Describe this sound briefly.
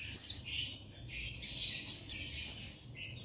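Male white-eye (pleci buxtoni) singing its challenge call to rivals: quick clusters of short, thin, very high chirps, each note sliding down in pitch, following one another with brief gaps.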